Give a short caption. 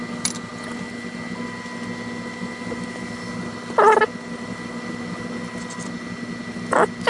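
Prusa Mini 3D printer running its self test: a faint steady whine and hum from its motors and fans.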